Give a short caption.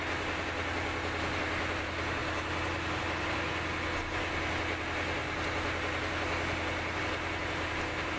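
Fishing boat's inboard engine running steadily while towing a disabled purse seine boat, an even low hum that holds the same pitch throughout.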